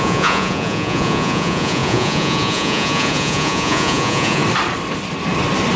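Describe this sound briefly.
CIL-SP-J25A toilet-roll and kitchen-towel bundling packaging machine and its conveyors running: a continuous mechanical clatter with a constant whine. A few sharp knocks come through along the way.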